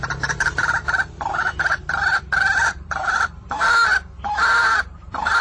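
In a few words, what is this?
waterhen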